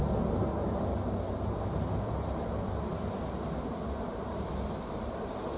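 Boeing 777-300ER's twin GE90-115B turbofans at takeoff thrust as the airliner lifts off and climbs out: a steady low rumble that eases slightly.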